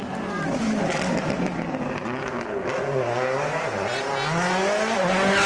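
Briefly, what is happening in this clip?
Rally car engine at full throttle, its pitch climbing and dropping back again and again as it shifts through the gears.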